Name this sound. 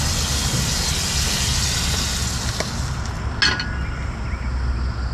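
frying butter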